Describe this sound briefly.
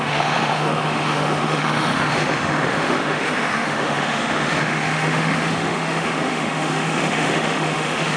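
Rice combine harvester running while cutting and threshing a rice crop.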